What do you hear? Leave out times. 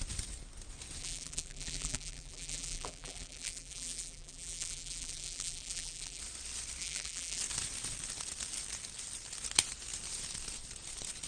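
Pine branches handled close to the microphones, their needles rubbed and brushed together in a continuous bristly rustle.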